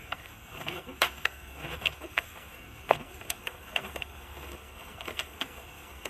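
Addi King knitting machine cranked slowly by hand during cast-on: its plastic needles and ring give faint, irregular sharp clicks, a few each second.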